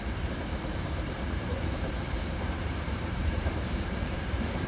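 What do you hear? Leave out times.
Hankyu Kyoto Line electric train running between stations, heard from inside the car by the doors: a steady low rumble that grows louder over the run, with a few short clicks.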